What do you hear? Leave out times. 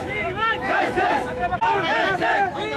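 A crowd of protesters shouting slogans together, many voices at once, without a break.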